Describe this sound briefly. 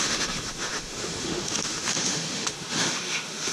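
Skis shuffling and crunching through deep snow, with several sharp clicks along the way.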